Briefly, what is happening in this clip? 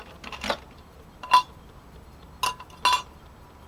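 A spoon stirring in a small metal cup of soup, making several sharp metallic clinks against the cup, each ringing briefly.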